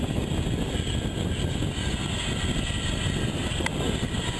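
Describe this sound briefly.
Small steam tank locomotive standing at the platform, letting off a steady, loud rush of steam with a heavy low rumble underneath.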